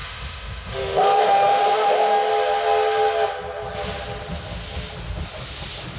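Steam locomotive sounding one long whistle blast, several tones held together for about two and a half seconds starting half a second in, over the steady hiss of its working steam exhaust.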